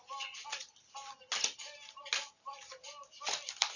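A deck of tarot cards shuffled by hand, the cards slapping together in short sharp clicks about eight times.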